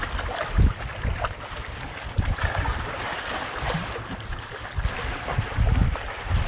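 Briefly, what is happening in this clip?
Shallow stream running over stones while a puppy wades through it, its paws splashing now and then, with wind gusting on the microphone.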